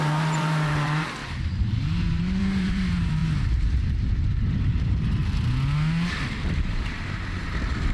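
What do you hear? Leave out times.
Kawasaki 440 two-stroke snowmobile engine in a go kart.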